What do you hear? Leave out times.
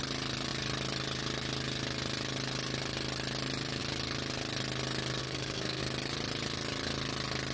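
Tow boat's engine running steadily at a constant pace, a strong low hum that does not change, over a steady rush of wake and wind noise.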